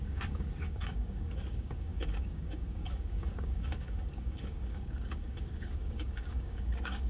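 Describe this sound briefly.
Close-up chewing of a bite of a chicken sandwich: wet mouth clicks and small crackles at an uneven pace, over a steady low hum.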